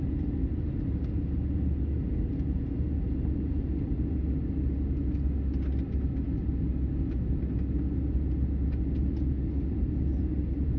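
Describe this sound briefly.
Passenger airliner cabin noise: a loud, steady rumble of the engines and rushing air, with a faint high engine whine that drifts slowly lower in pitch.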